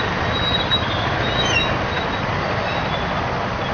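Steady motorcycle riding noise in city traffic: the engine running under an even rush of road and wind noise, with a brief high squeak a little under two seconds in.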